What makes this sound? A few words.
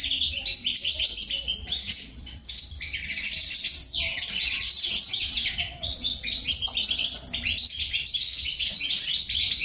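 goldfinch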